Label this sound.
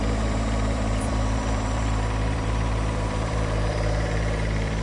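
diesel engine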